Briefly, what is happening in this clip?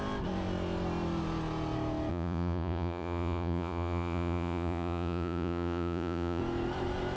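Pro stock race car's V8 engine at racing speed, heard from inside the cockpit.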